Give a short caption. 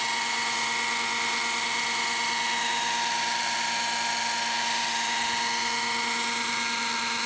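Kyosho Caliber 30 RC helicopter hovering, its small nitro glow engine and rotors running at a steady high-pitched whine. The pitch swings slightly now and then as it holds the hover.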